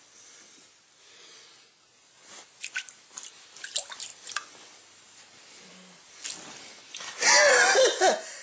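Slow, faint breathing of a sleeping woman, then a few sharp clicks and rustles. About seven and a half seconds in, a woman's loud wailing cry starts, breaking off once and then starting again.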